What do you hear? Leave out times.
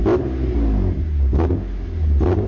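BMW M3 exhaust with a Gruppe M aftermarket silencer, the engine revved over and over while stationary: one quick blip after another, each rising and falling in pitch.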